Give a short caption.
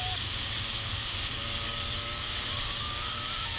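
Dirt bike engine running while riding along a trail.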